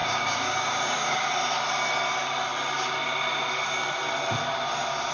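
Steady drone of workshop machinery running: a constant hiss with several steady tones through it, and a faint low knock near the end.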